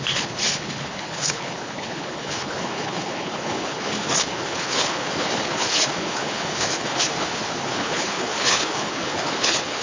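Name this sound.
knife cutting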